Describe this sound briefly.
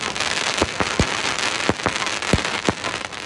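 Aerial firework shells bursting.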